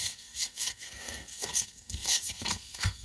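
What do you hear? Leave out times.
Cardboard baseball cards being handled: an irregular run of soft scrapes as the cards slide against one another in the hand, with a few sharper taps as they are set down on a table mat.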